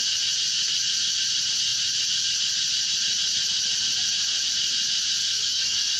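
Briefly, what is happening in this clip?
Steady, high-pitched chorus of forest insects, a continuous drone with no breaks.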